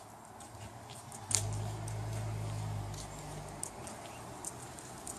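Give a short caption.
Handheld camera on the move outdoors: low rumbles of wind and handling on the microphone come in three spells.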